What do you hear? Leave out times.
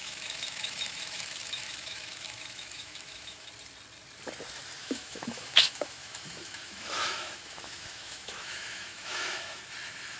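Steady whir of an indoor bike trainer under hard pedalling, with a few sharp clicks.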